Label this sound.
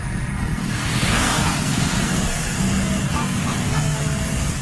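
drone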